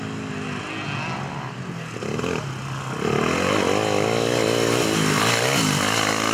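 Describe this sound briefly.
Racing quad bike engine revving up and down, its pitch rising and falling again and again as the rider accelerates and eases off.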